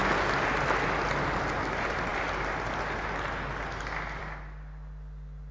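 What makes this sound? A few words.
applause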